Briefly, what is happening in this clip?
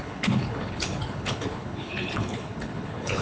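Close-miked eating sounds: chewing and wet mouth sounds, with light clicks of a spoon against a soup bowl.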